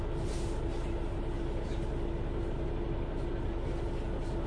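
MAN Lion's City NL323 city bus running: a steady drone with one constant whine held through.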